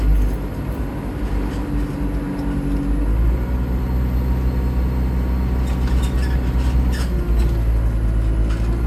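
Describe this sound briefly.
Go-Ahead London bus SE64, a single-decker with a leaking turbocharger, running along with a steady engine drone and frequent rattles and clicks.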